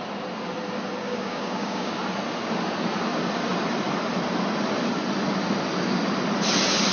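500 series Shinkansen train rolling slowly into the station with a steady rumble that grows slightly louder. About six seconds in there is a loud hiss lasting about a second.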